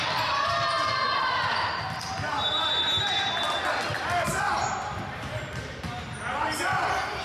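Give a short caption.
Basketball being dribbled and bounced on a hardwood gym floor during a youth game, with players and spectators talking and calling out, echoing in the large hall. A few short high-pitched squeals come later on.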